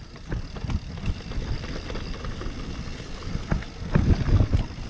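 Mountain bike rolling fast down a rough dirt trail: tyres rumbling over the ground with frequent knocks and rattles from the bike over bumps, heaviest about four seconds in.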